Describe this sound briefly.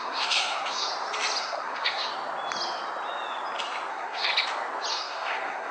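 Small birds chirping in short, high notes again and again over steady outdoor background noise.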